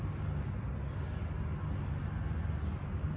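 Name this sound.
bird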